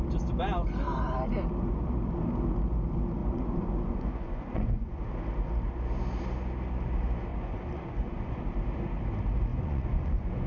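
Steady road and engine rumble inside a moving car's cabin. A brief voice sound comes about a second in, and a single knock is heard near the middle.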